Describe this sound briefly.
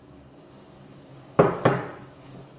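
A metal spoon knocking against cookware while spice paste is added to a pot of boiling water.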